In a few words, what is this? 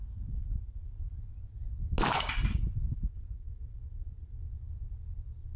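pistol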